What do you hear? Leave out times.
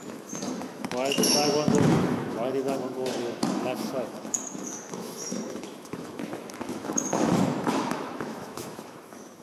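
A futsal ball being kicked and striking the floor and walls of a gymnasium.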